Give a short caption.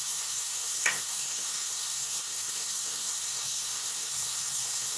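Small pieces of dough deep-frying in hot oil with a steady sizzle, stirred several times with a slotted metal spatula that scrapes and knocks against the metal pot.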